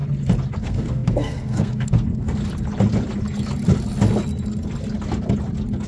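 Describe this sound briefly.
Water slapping against a small boat's hull, with wind buffeting the microphone and scattered small knocks.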